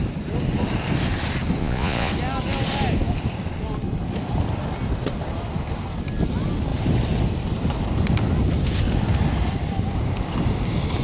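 Wind buffeting the microphone during a chairlift ride, a steady low rumble with a few faint clicks.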